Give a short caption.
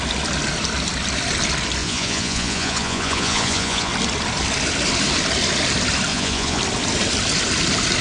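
Muddy floodwater splashing and pouring down through a metal storm drain grate as a gloved hand sweeps leaves and debris off it, the blockage being cleared.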